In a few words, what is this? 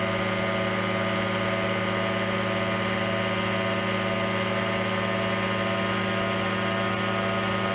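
aircraft engine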